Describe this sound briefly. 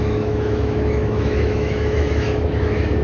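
Steady outdoor background.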